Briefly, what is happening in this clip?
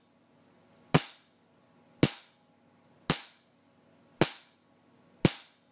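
Homemade Marx generator of about 200,000 volts discharging across a six-inch air gap.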